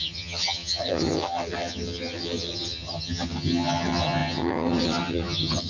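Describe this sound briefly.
Zebu cows in a crowded pen lowing several times.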